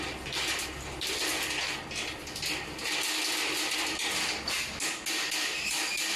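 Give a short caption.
Corrugated steel slats of a manual roll-up door rattling and scraping as the curtain is drawn down off its roll.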